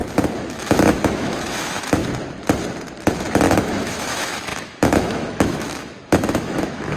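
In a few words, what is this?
fireworks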